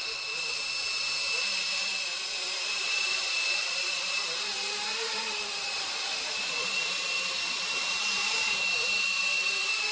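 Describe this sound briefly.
Blade 120 SR micro RC helicopter's electric motor and rotor whining steadily in flight, the pitch wavering a little with throttle.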